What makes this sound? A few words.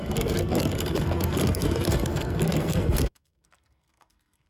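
plastic packaging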